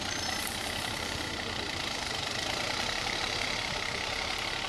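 Off-road trial truck's diesel engine running steadily as the truck crawls slowly over a rough dirt section.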